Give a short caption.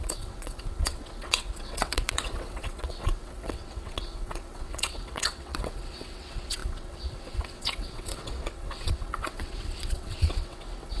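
Close-up eating sounds of a flaky custard pastry with a mochi layer and runny custard centre: many short crackly clicks from bites and chewing of the layered crust, with sticky mouth sounds, over a faint steady hum.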